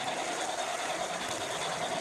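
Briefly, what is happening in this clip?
Rolling noise of an O gauge model train on garden-railway track, heard from on board the train. A high steady tone joins it.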